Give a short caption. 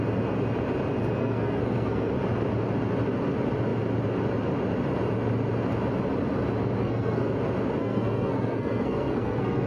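Steady airliner cabin noise: jet engine and airflow rumble.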